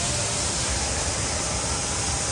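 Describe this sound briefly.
Steady rushing roar of the HSBC Rain Vortex, a very tall indoor waterfall, its water pouring down without a break.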